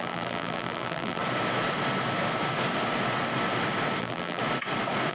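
Loud, steady rushing noise with a thin, steady whistle running through it; it drops out for an instant about four seconds in and again at the very end.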